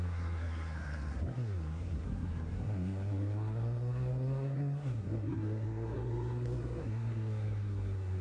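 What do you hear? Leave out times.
Honda Hornet motorcycle's inline-four engine under way, its pitch climbing and falling several times as the bike accelerates through the gears and slows again, with sudden drops at the gear changes.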